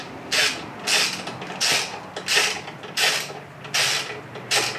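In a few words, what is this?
ratchet wrench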